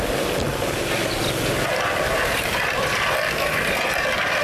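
Gas stove burner running with a steady rush and low rumble under a wok of sugar and water being heated to dissolve the sugar.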